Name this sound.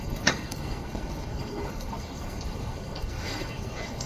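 cooking pan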